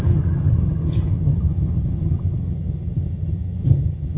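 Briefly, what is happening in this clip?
Honda Civic in motion, heard from inside the cabin: a loud, steady low rumble and drone, the rough noise and vibration the car is being checked for.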